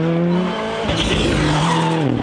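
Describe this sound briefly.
Rally car engine revving hard as it accelerates up a hill road, its pitch dropping with gear changes, with tyre noise.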